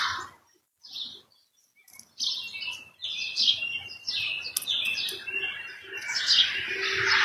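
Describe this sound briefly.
Small birds chirping, short high chirps repeated over and over with brief gaps.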